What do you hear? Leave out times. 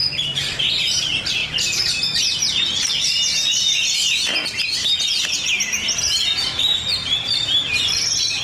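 Many caged Oriental magpie-robins (kacer) singing at once in competition: a dense, unbroken chorus of overlapping whistles, trills and chirps.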